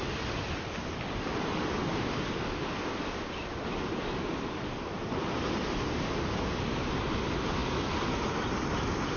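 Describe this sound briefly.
Sea waves surging and breaking against a rocky shore, with wind buffeting the microphone.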